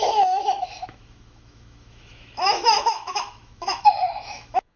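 A baby laughing in three bursts, with short pauses between them; the last burst cuts off suddenly near the end.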